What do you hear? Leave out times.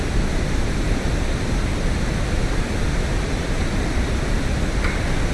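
Steady low rushing noise with a few faint, short clicks.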